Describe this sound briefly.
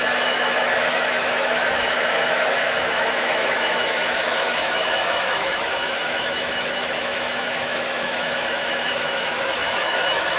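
Hand-held hair dryer blowing steadily, an even airy rush with a faint low hum.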